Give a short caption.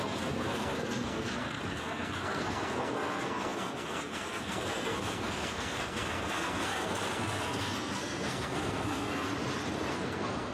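Freight cars rolling past at close range: a steady rumble and clatter of steel wheels on the rails.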